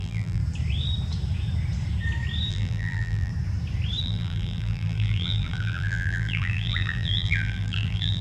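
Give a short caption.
Birds chirping.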